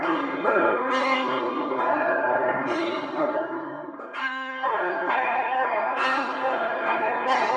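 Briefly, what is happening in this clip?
Church bells pealing, many bells struck in quick succession with their ringing tones overlapping.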